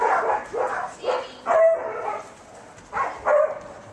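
Dogs barking and whining in several short calls, close by.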